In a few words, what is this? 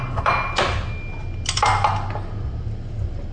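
engine valvetrain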